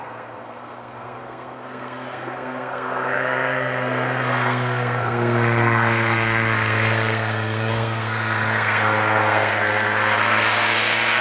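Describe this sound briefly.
A car engine revving hard while the car slides on snow and ice.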